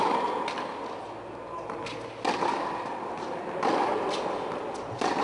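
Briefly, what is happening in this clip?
Tennis balls being struck with rackets in a steady baseline rally on an indoor court.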